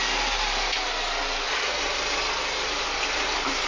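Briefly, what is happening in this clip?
Deutz-Fahr M410 tractor engine running steadily while driving, heard from the driver's seat, with a few short sharp knocks.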